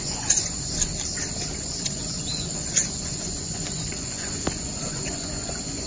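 Steady high-pitched chorus of insects, a continuous cricket-like trill, with a few faint clicks and one sharper click about three seconds in.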